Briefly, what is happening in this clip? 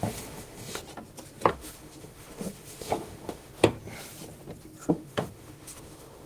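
Scattered light knocks, taps and rubbing as a new plastic coolant tank is handled and worked into position against the radiator.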